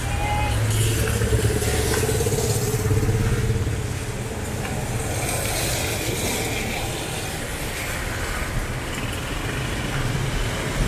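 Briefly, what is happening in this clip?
City street traffic.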